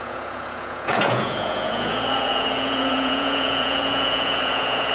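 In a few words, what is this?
track loader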